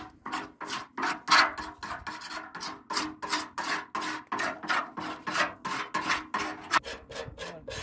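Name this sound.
knife scraping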